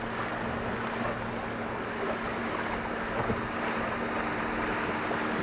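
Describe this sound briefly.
Steady rush and lap of water along the hull of a Nordica 16 sailboat under sail, with wind on the microphone and a faint steady low hum.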